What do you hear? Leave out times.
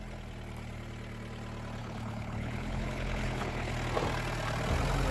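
Mahindra Scorpio's 2.6-litre diesel engine running at low revs as the SUV crawls over rough ground.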